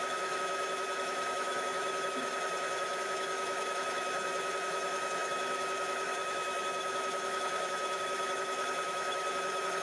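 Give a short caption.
Small metalworking lathe running steadily, turning a wooden lamp plinth, with an even, constant whine from its motor and gearing.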